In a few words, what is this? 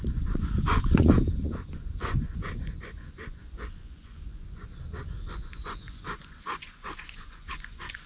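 dog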